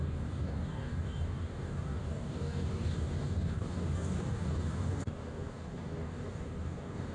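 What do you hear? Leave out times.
Outdoor ambience: a steady low rumble, with faint, brief high chirps of small birds scattered through the first two-thirds.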